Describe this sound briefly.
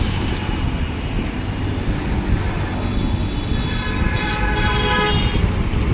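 Steady road traffic noise with the low rumble of motorcycle and car engines.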